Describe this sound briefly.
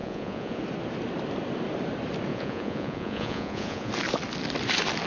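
Steady rushing wind noise buffeting a body-worn camera's microphone.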